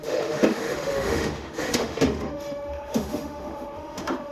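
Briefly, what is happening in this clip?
Metal clanks and knocks from a cattle hoof-trimming chute as the cow's hind leg is lifted and strapped onto the leg rest.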